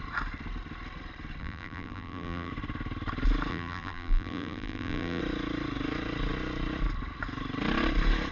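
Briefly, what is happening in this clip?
Dirt bike engine revving up and down as the bike is ridden over a rough trail, with clattering and knocks from the bumps.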